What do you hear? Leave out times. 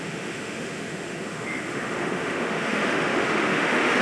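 Ocean waves washing in and drawing back, the surf swelling and fading in about six slow surges.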